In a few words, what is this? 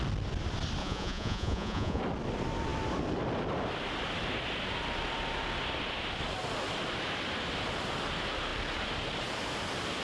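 wind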